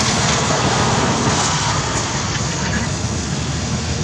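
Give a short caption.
Steady low rumble and hum of a running motor, unbroken throughout.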